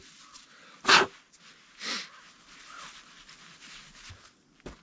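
Two short, sharp puffs of breath about a second apart, the first the louder, with a light knock just before them and two more knocks near the end.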